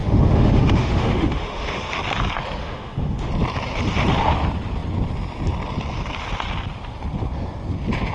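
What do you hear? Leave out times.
Mountain bike riding over a rocky dirt trail: wind buffeting the action camera's microphone over the rolling crunch and rattle of the tyres on loose stones.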